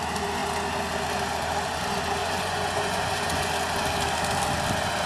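LS XR4040 compact tractor's Tier 4 diesel engine running steadily at about 2400 rpm, heard from a distance, driving a PTO brush hog through tall grass.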